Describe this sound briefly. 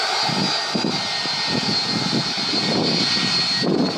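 Jet airliner engines on the runway.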